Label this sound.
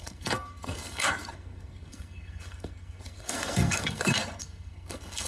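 tarp bar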